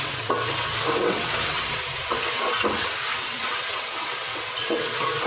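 Chicken pieces sizzling as they fry in oil with whole spices in an aluminium pot, a spatula stirring and turning them through the hot oil. The sizzle is steady throughout.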